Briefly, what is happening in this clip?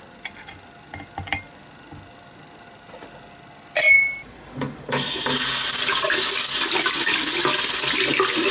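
A stream of rinse water splashing into a bathtub as a small brush scrubs paint-stripper gel off a diecast model.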